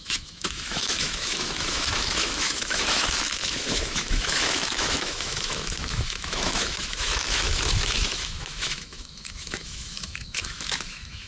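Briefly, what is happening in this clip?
Dry leaf litter rustling and crackling under gloved hands and a knife as mushrooms are dug out of the forest floor, in uneven bursts with sharp crackles.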